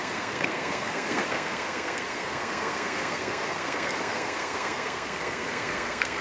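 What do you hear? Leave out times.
Steady rushing of a fast river current running over a shallow rapid, with a few faint ticks.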